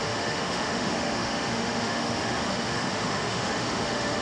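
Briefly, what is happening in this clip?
Carrier Infinity Series air conditioner's outdoor unit running with a steady, unchanging hum and rush of air.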